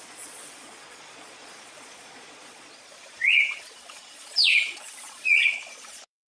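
A bird calling three times over a steady faint background hiss: three short, loud calls about a second apart, each a quick sliding note, the middle one sweeping down from high.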